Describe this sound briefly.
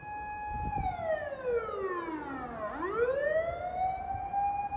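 Vehicle siren wailing loudly.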